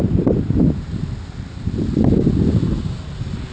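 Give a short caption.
Gusty wind buffeting the microphone in uneven surges. Behind it, a faint high whine comes and goes a few times: the distant electric RC plane's brushless motor and three-blade prop.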